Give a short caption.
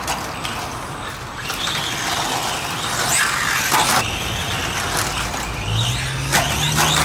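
Team Associated Reflex 14T electric RC truck driving over rough ground: tyres scrabbling and crunching in uneven spurts, with scattered clicks and a couple of sharp knocks.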